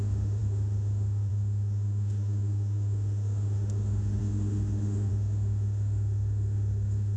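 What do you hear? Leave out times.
Dash 8-Q400's Pratt & Whitney PW150A turboprop engines and six-blade propellers at takeoff power, heard from the cabin next to the engine: a loud, steady low drone through the takeoff roll and climb-out.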